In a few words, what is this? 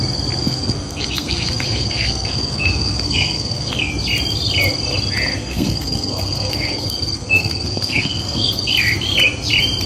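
insect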